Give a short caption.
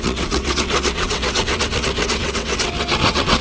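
Half an apple being grated on a metal box grater.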